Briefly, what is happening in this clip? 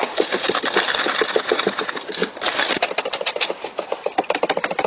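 Metal hand tools chipping and scraping at a hard packed-earth wall.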